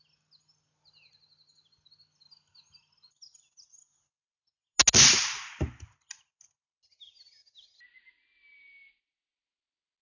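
.22 rifle firing a single CCI Mini Mag round: one sharp crack about four and a half seconds in with a short ringing tail, followed by a shorter, duller knock just under a second later. Birds chirp faintly before and after the shot.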